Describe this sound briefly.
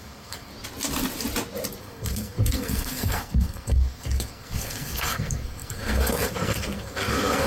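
Scattered light clicks, taps and soft rustles of things being handled, irregular.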